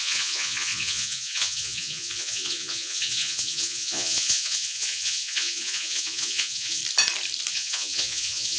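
Onion pieces sizzling and crackling in hot mustard oil in a kadai, with more onion being dropped into the oil. A steady hiss with many small pops throughout.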